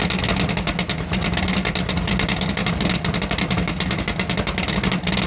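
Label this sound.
car engine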